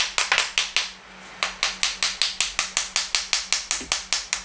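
Rapid, even tapping on the plastic case of a sealed lead-acid battery, about six taps a second, with a short break about a second in. The tapping is meant to dislodge air bubbles blocking the fill ports so the water can go in.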